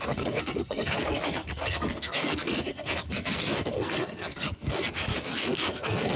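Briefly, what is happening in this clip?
Wind buffeting the microphone in irregular gusts, mixed with scraping and rubbing noises from an e-bike rolling over a dirt path.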